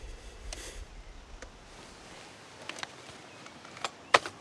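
A low rumble fades out about halfway through. A few sharp clicks follow, the loudest one near the end.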